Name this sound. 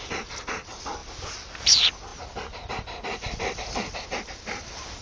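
dog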